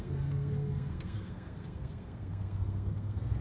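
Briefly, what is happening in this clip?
Car running at low speed: a steady engine hum over road rumble, the engine note shifting in pitch a few times as the car slows.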